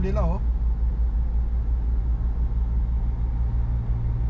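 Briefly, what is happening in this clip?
Car engine and road noise heard from inside the cabin: a steady low rumble.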